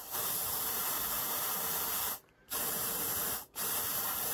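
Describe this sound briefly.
Compressed air blown into a motorcycle front brake caliper to force out a stuck piston: a loud steady hiss, cut off briefly several times as the air is stopped and started again.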